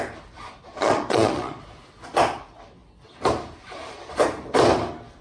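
A person repeatedly jumping on a stationary skateboard and landing back on it on a wooden floor, the deck and wheels knocking down on the boards with each landing. There are about six or seven sharp knocks, roughly one a second, some coming as a quick double knock.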